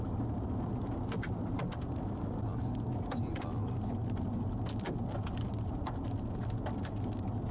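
Hailstones striking a moving vehicle as sharp, irregular clicks over the steady rumble of driving on a hail-covered road. Near the end the sound drops abruptly to a quieter wind noise.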